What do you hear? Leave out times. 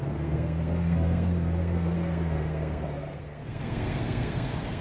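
Road traffic in slow city traffic.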